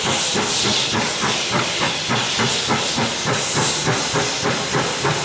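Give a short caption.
Baldwin 4-6-0 narrow-gauge steam locomotive working toward the listener with its cylinder cocks open: rhythmic exhaust chuffs over hissing steam, growing louder and quickening as it approaches.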